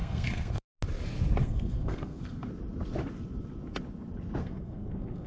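Low wind rumble on the microphone with scattered small clicks and knocks from handling fishing tackle in an inflatable boat; the sound cuts out briefly about half a second in.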